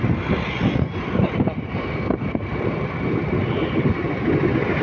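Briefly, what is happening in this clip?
Wind buffeting the microphone over steady engine and road noise while riding a motorcycle, with other traffic passing.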